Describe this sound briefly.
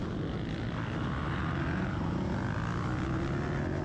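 Motocross bike engine revving up and down as it is ridden hard over a dirt track, heard from the rider's helmet, with a heavy rumble of wind and ground noise on the microphone.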